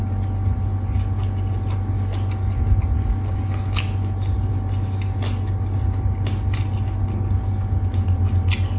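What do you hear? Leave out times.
Close-miked chewing and crisp crunching of raw vegetables and papaya salad, with scattered sharp crunches, over a steady low hum.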